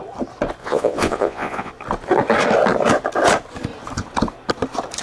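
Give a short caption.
Cellophane wrapper crinkling and a cardboard trading-card box being handled and its lid flap opened: an irregular run of crackles and small clicks.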